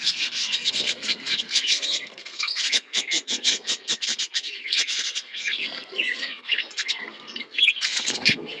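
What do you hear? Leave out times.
Budgerigars chattering nonstop, a dense mix of warbling chirps, clicks and squawks.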